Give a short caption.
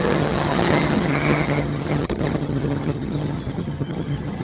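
Wind rushing over the microphone of a camera on a moving motorcycle, over the steady running of the motorcycle's engine.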